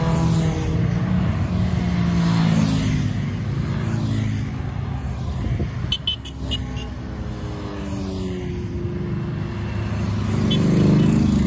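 Motorcycles riding past one after another, each engine's pitch dropping as it goes by, with the loudest pass near the end. A quick string of short, high beeps sounds around the middle.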